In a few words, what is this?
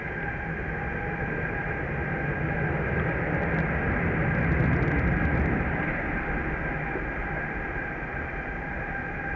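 drone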